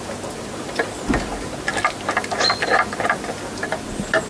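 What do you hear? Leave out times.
Light ticks and taps of a wooden spoon stirring coffee in a small copper cezve set in hot embers.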